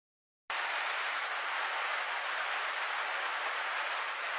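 Steady rush of a mountain headwater stream running over rocks and small cascades, starting abruptly under a second in after a moment of silence.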